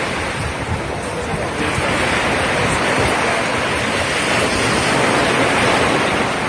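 Surf washing on the shore as a steady rushing noise that swells and eases, with wind buffeting the microphone.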